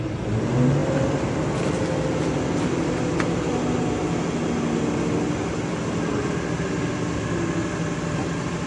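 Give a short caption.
Tractor engine running under load while a silage trailer tips its load of wholecrop.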